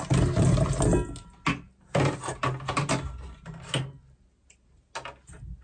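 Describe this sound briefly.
Handling noise of cherry tomatoes being tipped from a plastic clamshell pack into a stainless steel bowl.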